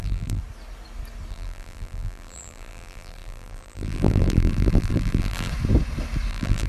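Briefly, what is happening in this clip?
Truck-mounted aerial lift at work: its motor running with a steady hum, under irregular low rumbles.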